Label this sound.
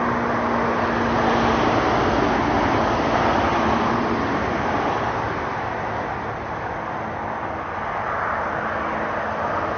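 train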